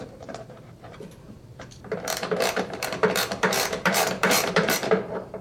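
Socket ratchet clicking rapidly as it tightens the bolts that hold a snowblower's belt cover, a run of quick clicks beginning about two seconds in and lasting about three seconds.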